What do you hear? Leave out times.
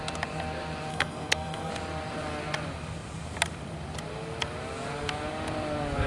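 A motor running with a pitch that wavers up and down over a steady low hum, with sharp clicks scattered through.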